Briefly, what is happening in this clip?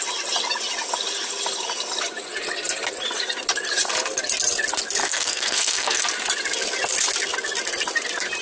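Squash fritter sizzling and crackling in hot oil in a wok.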